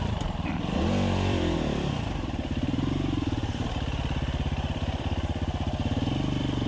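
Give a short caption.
2015 Husqvarna FE 350's single-cylinder four-stroke engine revving up and down again and again as the throttle is worked on a dirt trail.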